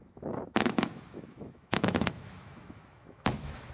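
Daytime aerial firework shells bursting with sharp bangs: two about a second in, a quick run of four or five about two seconds in, and a single loud bang about three and a half seconds in, each trailing off in an echoing rumble.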